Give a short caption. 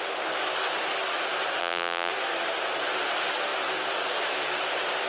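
Several motocross bikes riding inside a steel-mesh globe of death, their engines running together in a loud, steady, unbroken din.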